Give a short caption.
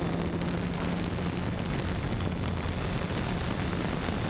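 Steady engine and propeller noise of the aircraft carrying the camera, mixed with rushing noise.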